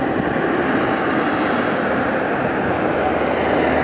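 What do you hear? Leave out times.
Street traffic.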